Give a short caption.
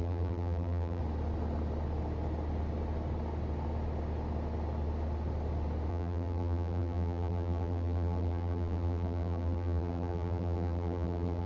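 Cessna 172N's four-cylinder Lycoming engine and two-blade propeller in level flight, a steady low drone heard from inside the cabin.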